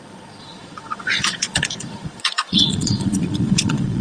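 Computer keyboard typing: irregular key clicks starting about a second in, while code is typed. A low steady hum comes in partway through.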